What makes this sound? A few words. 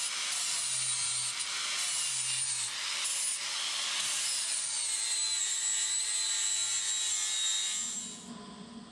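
grinder, arc welder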